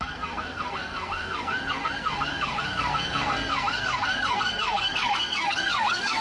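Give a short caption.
Emergency vehicle sirens on fast yelp.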